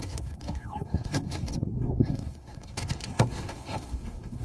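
Rustling and crackling of a large tent's fabric being walked on, lifted and gathered up off the ground, with irregular sharp clicks and crinkles.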